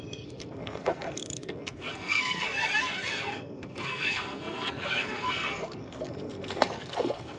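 Spinning reel being cranked on a retrieve: a gear whine that rises and falls with each turn of the handle, in two spells, with a few knocks from handling the rod.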